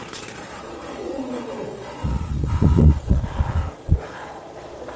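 Two Beyblade tops spinning in a plastic basin, a steady whirring and scraping as they glide around its bottom, with a few dull thumps about halfway through.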